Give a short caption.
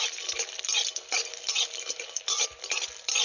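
Bori (sun-dried lentil dumplings) frying in oil in a metal kadai with a light sizzle, while a metal spatula stirs them with many sharp scrapes and taps against the pan.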